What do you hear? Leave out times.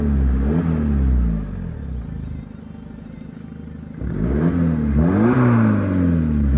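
Volkswagen Golf Mk6's engine revved repeatedly while standing still.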